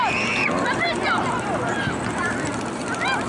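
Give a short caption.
Soccer spectators and players calling out during play.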